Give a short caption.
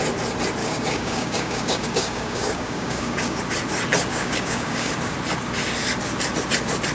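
A small hand tool scratching and rubbing over the suede toe of a sneaker: a run of faint, quick, scratchy strokes.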